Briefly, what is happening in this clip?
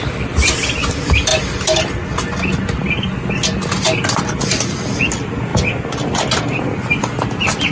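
Young chicks peeping in short, scattered chirps.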